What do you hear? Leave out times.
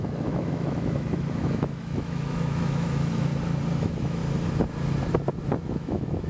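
Riding lawn mower engines running hard as the racing mowers pass over a dirt track.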